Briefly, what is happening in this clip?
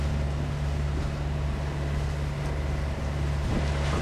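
Dinghy's small outboard motor running at a steady speed, a constant low hum under a haze of water and wind noise.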